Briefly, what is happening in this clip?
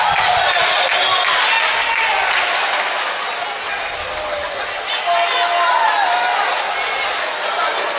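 Volleyball rally in a gym: players and spectators calling and cheering, with sharp smacks of the ball being hit and bouncing on the hardwood floor.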